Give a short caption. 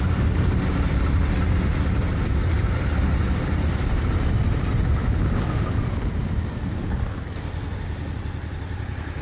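Honda XRV750 Africa Twin's V-twin engine running as the motorcycle rides along.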